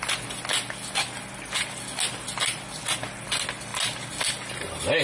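Thick gravy bubbling in a cast-iron pan, its bursting bubbles giving sharp pops about twice a second over a faint steady hum.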